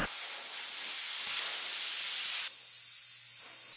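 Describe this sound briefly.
Oxy-acetylene torch flame hissing steadily.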